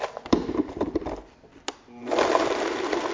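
A Vitamix blender jar of crackers and wet chopped vegetables is lifted and shaken, with clattering knocks. After a short pause about one and a half seconds in, the blender motor starts and runs steadily, grinding the crackers to crumbs.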